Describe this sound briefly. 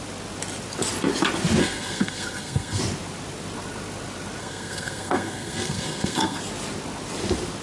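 Handling noise: scattered light clicks and knocks as a plastic miniature model is moved about on a desk.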